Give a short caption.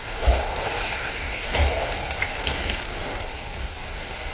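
Sea water heard underwater through a camera housing just below the surface.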